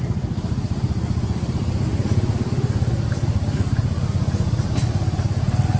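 A motor vehicle engine running with a steady low rumble.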